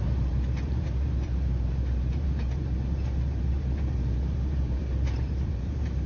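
Heavy truck on the move: a steady low engine drone with road noise.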